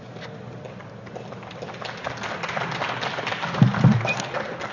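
Audience applauding, building up about one and a half seconds in and dying away near the end.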